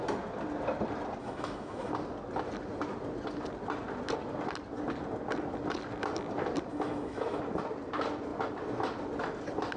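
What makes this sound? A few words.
escalator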